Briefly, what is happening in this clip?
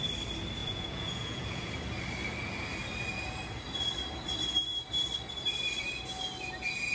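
GO Transit bilevel passenger coaches rolling past close by: a steady low rumble of steel wheels on rail, with thin high-pitched wheel squeals coming and going over it.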